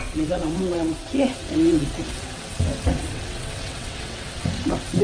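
Sliced onions and green peppers sizzling in a non-stick pan, stirred with a silicone spatula that scrapes the pan now and then.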